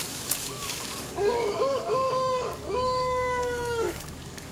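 Baby macaque crying: a few short wavering coos about one and a half seconds in, then one long steady coo that drops in pitch at the end.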